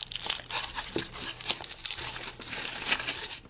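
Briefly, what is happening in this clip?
Thin foil wrapper crinkling and tearing as it is peeled off a milk chocolate egg.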